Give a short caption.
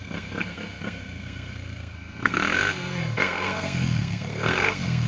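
Single-cylinder four-stroke sport quad engine running on the road. It starts quieter.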